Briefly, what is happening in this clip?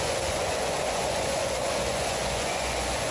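Steady rush of running water from an artificial rock waterfall and stream display, fading in after a brief vehicle-cabin hum is cut off.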